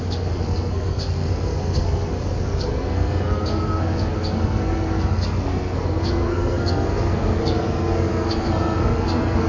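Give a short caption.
Outdoor urban ambience.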